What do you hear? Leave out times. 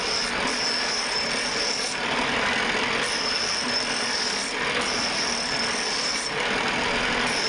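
Scissor blade ground against the spinning stone of a pedal-driven grinding wheel, a continuous harsh scraping and hissing that throws sparks.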